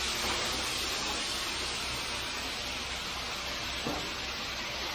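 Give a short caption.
Wet concrete sliding down a ready-mix truck's chute and spreading onto the slab, a steady rushing over the low pulsing hum of the truck running.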